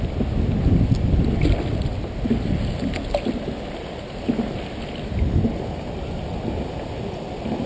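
Water lapping and splashing against the hull of a moving dragon boat, with wind rumbling on the microphone.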